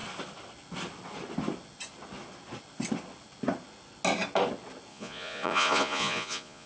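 Scattered clicks and knocks of small objects handled on a workbench: a roll of electrical tape set down and plastic wiring connectors and cable picked up. The sharpest clatter comes in a cluster between about four and six and a half seconds in.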